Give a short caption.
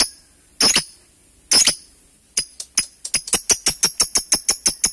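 Lovebird 'ngekek'.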